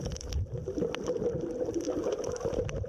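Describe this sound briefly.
Muffled underwater noise picked up by a camera held underwater while snorkeling.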